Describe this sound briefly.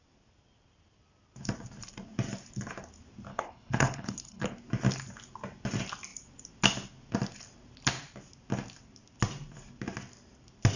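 Wet, high-hydration focaccia dough slapped down onto a metal worktop and folded over, over and over.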